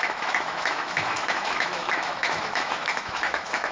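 Audience applauding, with sharp claps standing out at a steady pace of about three a second.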